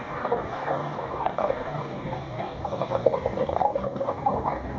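Water trickling and splashing in an American Standard Washbrook urinal bowl, an irregular run of small splashy drips.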